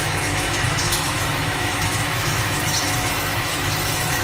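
Butter sizzling steadily in a hot wok with mustard seeds, with a couple of faint pops as the seeds start to burst: the sign the fat is hot enough for the aromatics.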